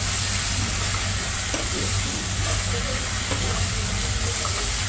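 Chopped onions and ground green masala sizzling in oil in a kadai, stirred steadily with a steel spatula, with a few light scrapes and taps of the spatula against the pan. They are being fried only lightly.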